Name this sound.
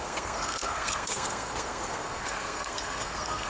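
footsteps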